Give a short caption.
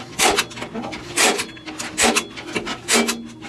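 Hand staple gun firing staples through wire hardware cloth into the wooden frame of a beehive quilt box.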